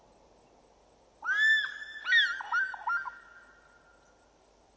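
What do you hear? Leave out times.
African fish eagle giving its ringing call: one long arched note.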